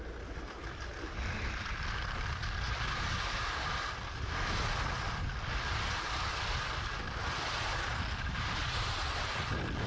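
Skis hissing and scraping over groomed, packed snow, the hiss swelling and fading about once a second, with a low rumble of wind buffeting the camera microphone as speed builds.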